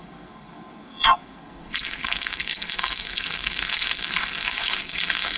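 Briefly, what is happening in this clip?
A series of close-up handling sounds from cosmetics and glassware.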